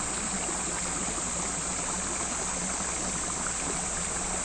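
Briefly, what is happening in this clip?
Mountain stream water rushing and splashing steadily over rocks, with a constant high-pitched shrill running above it.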